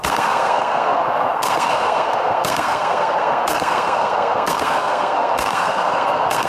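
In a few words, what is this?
rifle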